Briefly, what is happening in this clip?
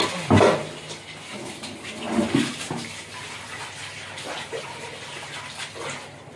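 Water splashing intermittently on a wet concrete floor as something is washed by hand under a hose.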